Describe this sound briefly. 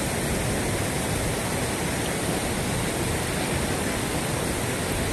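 Rocky mountain river rushing over stones in shallow white-water rapids: a steady, unbroken rush of water.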